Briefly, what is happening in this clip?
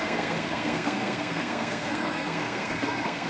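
G&E metal shaper cutting aluminum bar stock, its ram stroking back and forth with a steady mechanical running noise.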